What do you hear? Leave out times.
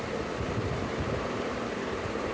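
Steady background noise, an even hiss.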